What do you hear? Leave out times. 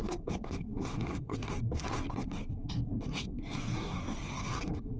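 Small hand trowel scraping and scooping gritty potting soil in a pot.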